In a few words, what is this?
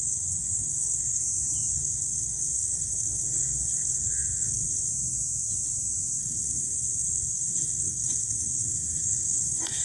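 golf club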